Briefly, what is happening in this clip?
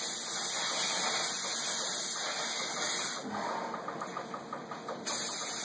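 Pressurized spray hissing in two long bursts.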